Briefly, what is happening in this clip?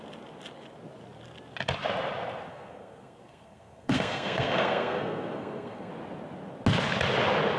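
Aerial fireworks shells bursting one after another.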